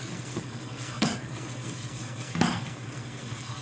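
Two knocks of a mixing bowl, about a second and a half apart, as hands knead a ground-meat mixture in it, over a steady low hum.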